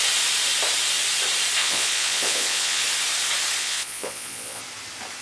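Aroma electric pressure cooker venting steam through its release valve with a loud, steady hiss, releasing the pressure. The hiss cuts off suddenly about three and a half seconds in.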